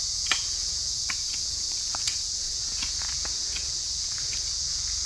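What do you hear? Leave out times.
Steady high-pitched drone of insects.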